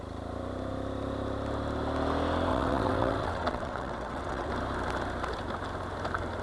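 Motorcycle engine, faint, rising steadily in pitch as the bike accelerates, then breaking off about three and a half seconds in, over a steady low road and wind hum.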